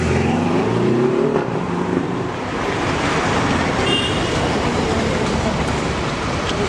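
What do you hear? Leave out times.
Steady road traffic noise.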